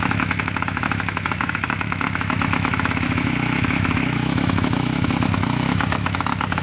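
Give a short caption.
Sport quad's engine revving hard as its rear wheels spin in deep mud.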